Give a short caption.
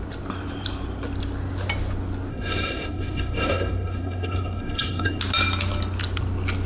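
Chopsticks and spoons clinking against ceramic bowls, the two loudest clinks ringing briefly, with soft chewing between them.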